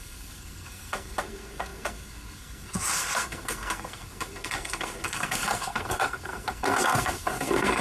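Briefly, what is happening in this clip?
Plastic wall-clock case being handled and turned over in the hands: irregular clicks and taps, with two spells of rubbing and knocking.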